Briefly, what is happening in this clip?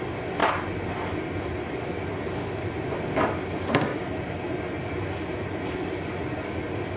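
Gas-fired forge burners running with a steady rush.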